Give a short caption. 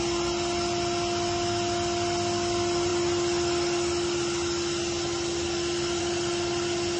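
Ingersoll Rand R37ne Nirvana VSD oil-injected rotary screw air compressor running loaded: a steady whir with a strong steady hum.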